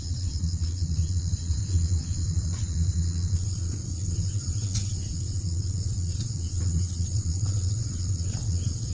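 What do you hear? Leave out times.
A steady, high-pitched chorus of chirring insects, with scattered faint clicks over it.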